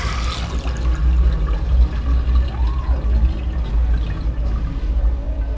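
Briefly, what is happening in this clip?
Tap water spraying through a clip-on water-saving sprinkler aerator into a sink basin, a steady hiss.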